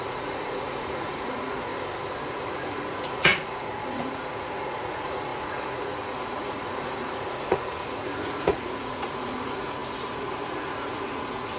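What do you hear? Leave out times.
Steady whir and hum of an induction cooker running under a pan of cooking pancake batter, with three short sharp knocks.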